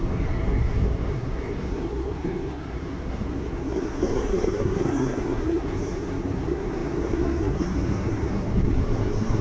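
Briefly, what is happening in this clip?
Wind buffeting the microphone in open countryside, with a low wavering drone and small birds chirping high and thin.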